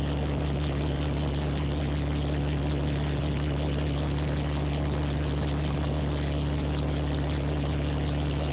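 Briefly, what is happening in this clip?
A helicopter's engine and rotor running steadily, heard from inside the cabin.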